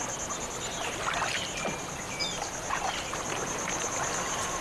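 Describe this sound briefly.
Water splashing from a canoe being poled and paddled along a river, with a few sharp knocks, over a steady high-pitched insect drone.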